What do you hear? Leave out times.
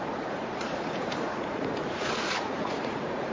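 Handling sounds of a wading boot's laces being untied.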